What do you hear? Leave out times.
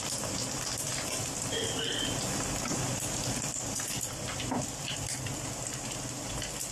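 Flying fish frying in oil in a pan, a steady sizzle with scattered pops and crackles as it fries until crisp. A metal spatula turns the fish now and then, with a few sharper knocks against the pan.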